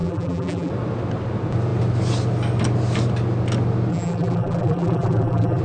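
A metal door lever handle rattled and jiggled, giving a few short metallic clicks, over a steady low hum.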